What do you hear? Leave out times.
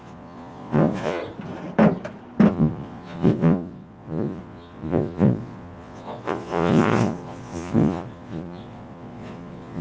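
Scattered knocks, clunks and rustles of someone moving about and handling things in a pickup truck bed.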